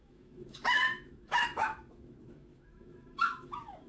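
A small dog barking: three sharp barks close together about a second in, then two more near the end, the last one falling in pitch.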